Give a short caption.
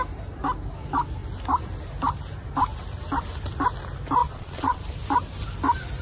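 White-breasted waterhen calling.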